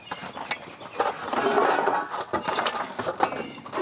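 Metal hand tools and parts clinking and rattling as they are handled, a run of sharp clicks with a denser clattering stretch about a second in.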